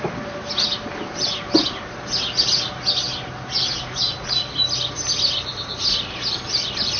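Birds chirping outdoors in quick repeated short notes, a few a second, with a brief high whistle in the middle. A faint steady hum runs underneath, and there is one soft knock about one and a half seconds in.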